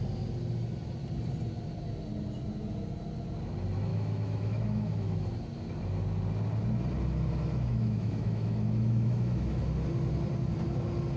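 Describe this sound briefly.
LAZ city bus heard from inside the cabin while driving, its engine running steadily.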